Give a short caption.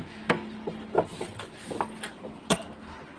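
Irregular sharp knocks and taps, about half a dozen.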